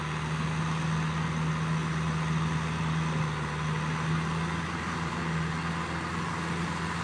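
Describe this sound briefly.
Kubota M6040SU tractor's diesel engine running steadily at a constant pitch as the tractor crawls through deep paddy mud.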